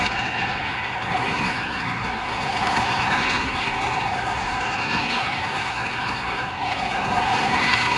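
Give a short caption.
WPL D12 RC kei truck's small electric motor and gearbox whining steadily as it drives across a wooden tabletop.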